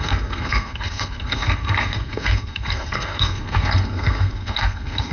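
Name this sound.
threaded rod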